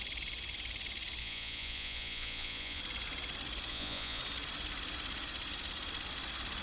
Beside the reservoir, traffic sound, Insect beeps, Dog Barking, Binaural recordings, Sony PCM D100+ Soundman OKM II
1 November 2017, 20:19